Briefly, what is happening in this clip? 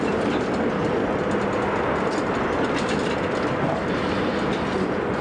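Old narrow-gauge electric mining locomotive running on the yard tracks.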